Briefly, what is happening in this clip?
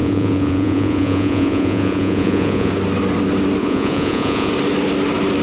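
Propeller aircraft engines running with a steady drone inside the cabin of a jump plane.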